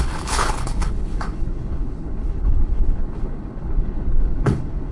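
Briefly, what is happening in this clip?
Trading cards handled by hand: scattered light clicks and taps of card edges, with three longer rustling swishes as cards slide against each other.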